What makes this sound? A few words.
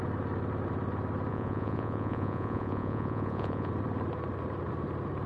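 motorcycle engine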